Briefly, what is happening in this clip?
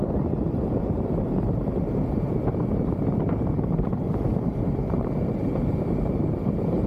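Triumph Tiger motorcycle ridden at a steady pace: a continuous low rush of wind on the microphone, with engine and road noise underneath, level throughout.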